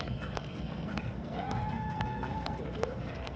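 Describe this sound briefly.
Runners' footsteps patter on asphalt while people call out at intervals.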